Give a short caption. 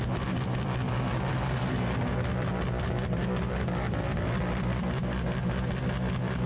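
A motor vehicle engine running steadily at an even speed, with a fast, dense pulsing.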